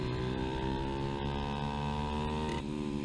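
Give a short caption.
Stock 140cc single-cylinder four-stroke pit bike engine heard from on board while racing, its pitch climbing under throttle and dropping sharply at gear changes and when backed off for corners, over and over.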